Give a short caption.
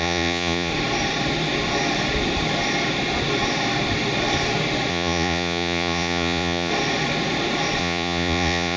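Steady mechanical hum of running aquarium equipment, such as a circulation powerhead and pumps, with a water-noise hiss.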